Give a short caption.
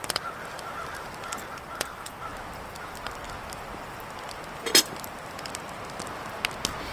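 Wood fire crackling and popping steadily.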